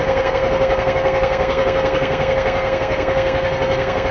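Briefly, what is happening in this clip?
PUMA 10 hp three-piston, belt-driven air compressor running under its three-phase electric motor, with a steady rapid chugging and a constant tone, as it pumps the tank up toward its automatic pressure-switch cut-off.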